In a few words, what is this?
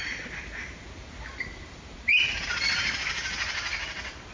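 panda cub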